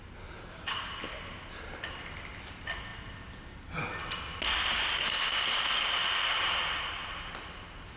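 A steel barbell loaded with rubber bumper plates dropped from overhead onto the floor: one loud crash about four seconds in, then the bar rings and fades out over two to three seconds, echoing in the large empty hall. Before the drop come a few lighter metallic clinks of the plates and collars shifting on the bar during the lifts.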